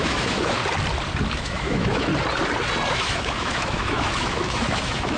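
Water splashing and churning right at the camera as the rider slides off a kids' mini water slide into a shallow pool. It is a steady splashy rush with many small crackles throughout.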